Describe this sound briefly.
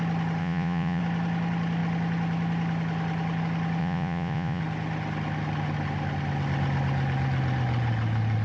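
Bugatti Chiron's 8.0-litre quad-turbocharged W16 engine starting, heard at the exhaust.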